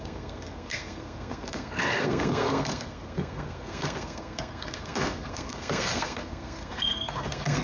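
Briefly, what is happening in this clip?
A cardboard shipping case is cut and torn open by hand, with cardboard scraping and rustling and scattered knocks and clicks.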